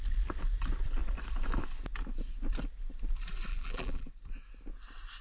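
Water sloshing and gurgling against a small boat, with a low wind rumble and irregular knocks and splashes.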